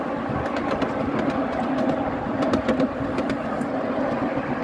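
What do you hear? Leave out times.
Miniature railway passenger cars rolling along 7¼-inch gauge track: a steady rumble and hum of small steel wheels on rail, with scattered clicks from rail joints and points.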